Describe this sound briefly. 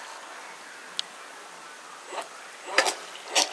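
Radio-controlled speedboat throttled in a few short blips.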